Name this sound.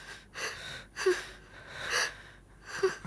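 breathing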